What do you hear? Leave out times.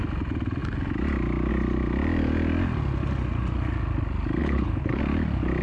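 Kawasaki dirt bike engine running hard and revving up and down continuously as it is ridden over rough trail, with frequent knocks and rattles from the bike.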